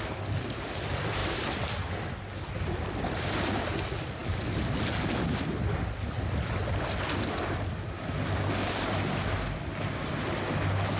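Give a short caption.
Water rushing and splashing along a sailing catamaran's bow as it moves through the sea, with wind buffeting the microphone and a low steady hum underneath.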